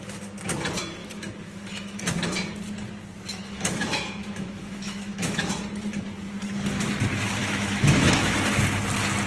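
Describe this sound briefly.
Kadıoğlu CKK300 impact-type walnut cracking machine running: a steady motor hum.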